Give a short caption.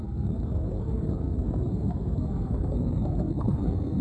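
Deep underwater ambience: a steady low rumble of water with faint bubbling now and then.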